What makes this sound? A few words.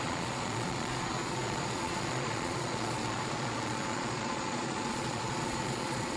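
sawmill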